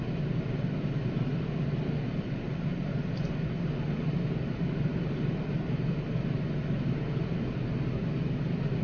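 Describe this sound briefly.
A steady low machine hum, like a room fan or air conditioner running, with a few faint clicks.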